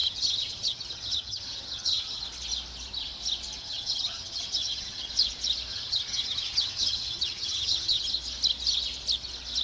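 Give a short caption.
Steady outdoor nature ambience: a dense, unbroken chorus of high, rapid chirps, with a few faint lower bird whistles now and then.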